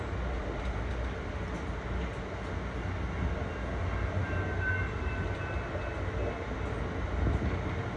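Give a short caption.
Amtrak Downeaster passenger train running at speed, heard from inside the coach: a steady low rumble of wheels on rail, with a couple of sharp clicks.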